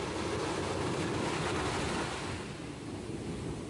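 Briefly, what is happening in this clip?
Small ocean waves breaking on a sandy beach and washing up the shore.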